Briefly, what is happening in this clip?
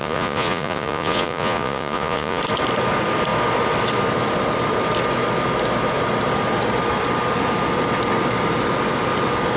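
Steady mechanical hum with a held tone, under scattered light clicks and scrapes from gloved hands handling an opened iPad mini's metal frame, plastic pry card and tools.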